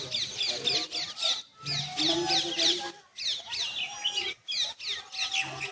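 Birds chirping: many quick, high calls, each sweeping downward in pitch, repeating densely.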